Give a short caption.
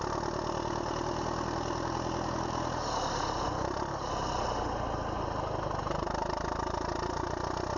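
Caterpillar D7E bulldozer's diesel engine running under load while pushing dirt, heard from the operator's seat. The engine note shifts several times as the load changes.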